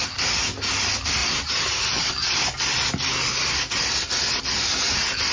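Aerosol spray-paint can hissing as black paint is sprayed onto a sandblasted metal headlight bezel. The hiss is broken by short gaps a few times a second.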